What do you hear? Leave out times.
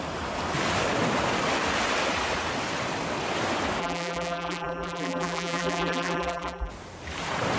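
Ocean surf.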